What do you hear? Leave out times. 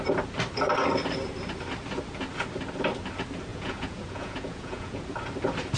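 Hand screwdriver driving a screw into the side panel of a bookcase: faint, irregular clicks and ticks as the screw is turned in.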